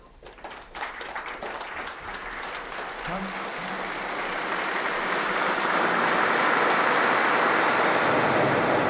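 Applause: scattered claps about half a second in that build into steady, louder clapping.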